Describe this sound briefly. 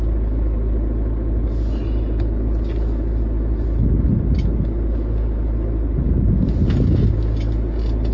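Steady low rumble inside a parked car's cabin, with several brief bumps and rustles scattered through it.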